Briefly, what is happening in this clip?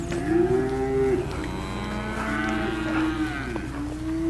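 Several young cattle mooing, long drawn-out calls that overlap one another, one call starting as another fades.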